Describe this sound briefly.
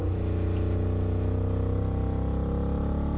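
Ford Mustang's 5.0-litre V8 heard from inside the cabin, pulling through the gears on the 10-speed automatic, its note climbing and dropping back several times.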